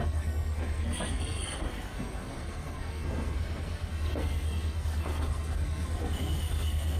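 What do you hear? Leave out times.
Passenger coaches of a diesel-hauled express train rolling through a station yard, heard from a coach window. A deep steady rumble runs under uneven sharp clacks as the wheels pass over rail joints and points.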